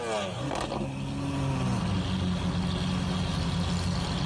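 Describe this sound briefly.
Lamborghini Aventador V12 blipped hard.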